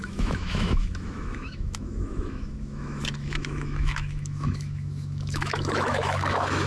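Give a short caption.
Water lapping and sloshing against a kayak hull, with scattered small knocks and clicks of gear in the boat.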